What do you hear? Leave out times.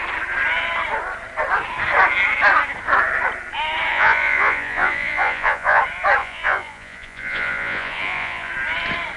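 A flock of sheep bleating, many calls overlapping, each with a wavering pitch.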